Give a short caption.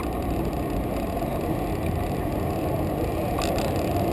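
Steady low rumble of wind and road noise on a bicycle-mounted camera riding through city street traffic.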